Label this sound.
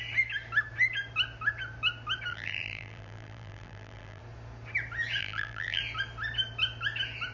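cockatiel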